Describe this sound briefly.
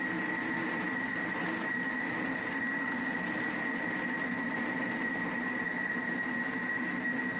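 Thermomix TM6 motor running steadily at a low stirring speed, mixing stiff cookie dough, with a steady high whine over a lower hum.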